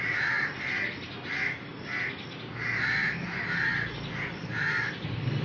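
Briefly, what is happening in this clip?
Bulbuls calling over and over.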